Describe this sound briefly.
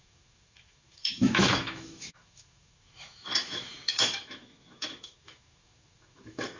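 Hand assembly of a plastic push block.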